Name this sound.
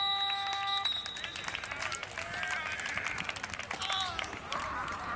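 horn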